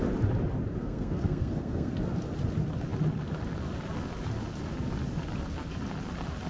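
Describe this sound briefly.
Heavy rain falling steadily.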